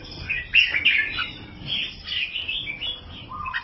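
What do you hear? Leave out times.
Albino bulbul singing in a long run of short chirping phrases, one after another with brief gaps.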